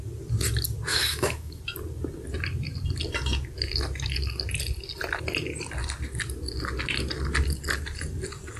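Close-miked chewing of a spicy chicken dumpling, with many small wet mouth smacks and clicks at an uneven pace.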